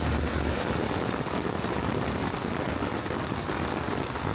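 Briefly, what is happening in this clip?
Heavy rain falling steadily, a dense, even hiss of countless drops.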